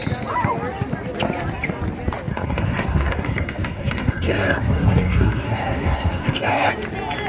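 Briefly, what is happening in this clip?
Outdoor blacktop basketball game: players' running footsteps and sneaker scuffs on the court and a ball bouncing, under voices from players and spectators.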